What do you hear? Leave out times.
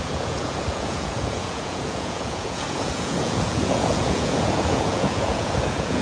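Rough ocean surf breaking and washing up the beach, a continuous rush of waves with wind blowing on the microphone.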